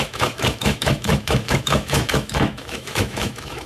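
Wire whisk beating cake batter in a glass mixing bowl to break up the lumps: a quick, even run of clicks, about four or five a second, as the whisk strikes the bowl. The clicks fade and stop near the end.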